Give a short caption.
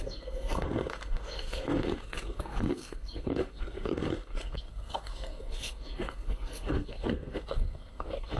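Close-miked biting and chewing of shaved ice and hard coloured ice chunks, many sharp crunches in quick, irregular succession.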